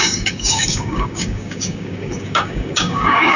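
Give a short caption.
Stainless steel shower-door roller run back and forth by hand along a stainless steel rail profile: a few short, soft metallic rolling swishes with light clicks between them, the last pass the loudest. It runs smooth, with no grinding.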